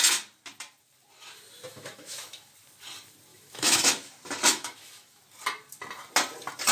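Steel kitchenware being handled: scattered knocks and short scrapes, thickest about four seconds in and again near the end.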